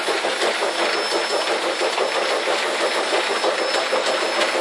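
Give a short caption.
Cab of NZR Ab-class steam locomotive No. 699 under way: the steady, loud running noise of the engine with a dense, rapid rattle and clatter of the rough-riding cab and its fittings.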